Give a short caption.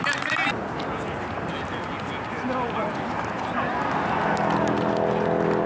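Players' and spectators' voices across an outdoor playing field.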